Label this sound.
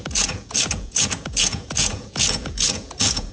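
ratchet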